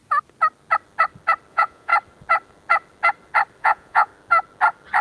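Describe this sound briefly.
Turkey hen yelping: a single note.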